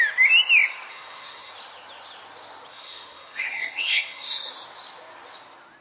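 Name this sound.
songbird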